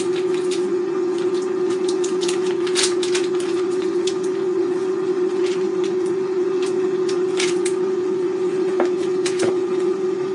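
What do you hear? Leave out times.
Cosori 5.8-quart air fryer running while it preheats: a loud, steady hum on one strong pitch. Over it come scattered crackles and clicks from the plastic vacuum-sealed bag holding the frozen steak as it is handled.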